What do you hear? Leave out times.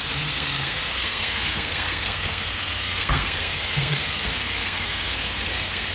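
Beef and pork offal frying in butter on a flat iron griddle: a steady, loud sizzle.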